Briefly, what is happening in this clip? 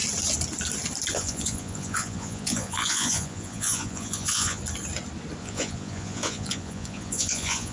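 Popcorn being chewed close to the microphone: quiet crisp crunches through the whole stretch.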